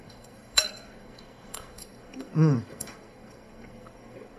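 A utensil clinks once against a serving bowl about a second in, then a few faint clicks of eating from the bowl. A short hummed "mm" from a person tasting the food comes about halfway through.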